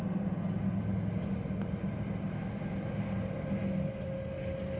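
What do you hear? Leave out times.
Steady engine and road drone heard from inside the cab of a Dodge Ram 4500 bucket truck cruising at about 50 mph.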